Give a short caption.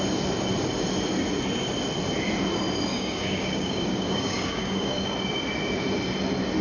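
New York City subway train's steel wheels squealing in the tunnel: several high, steady squealing tones held over a constant loud rumble of the running train.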